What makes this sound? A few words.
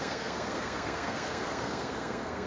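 floodwater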